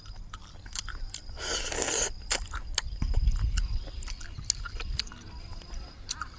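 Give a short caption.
Close-up eating sounds of spicy fried snails.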